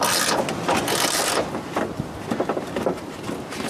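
Clear plastic door vapor barrier sheet pulled and handled, rustling in two crinkly bursts within the first second and a half, followed by a few light clicks and taps from inside the door.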